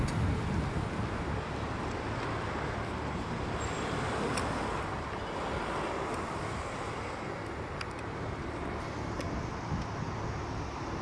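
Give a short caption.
City road traffic: a steady wash of car and engine noise with a low rumble, swelling and easing as vehicles pass.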